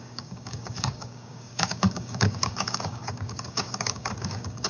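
Computer keyboard typing: a few scattered keystrokes, then a quick, continuous run of keystrokes from a little under two seconds in.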